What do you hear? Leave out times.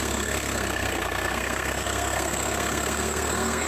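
Swaraj 742 FE tractor's three-cylinder diesel engine running steadily under load as the tractor drives out of the mud.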